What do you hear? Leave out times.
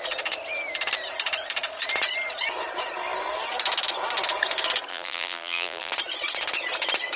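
Many quick, high-pitched squeaky chirps, each rising and falling in pitch, coming in dense runs.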